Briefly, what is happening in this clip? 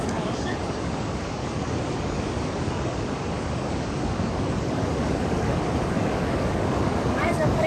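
Steady rush of ocean surf breaking on a sandy beach.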